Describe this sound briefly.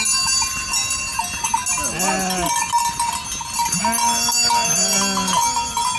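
Many livestock bells ringing and clanking steadily, with short bleating calls from the animals now and then.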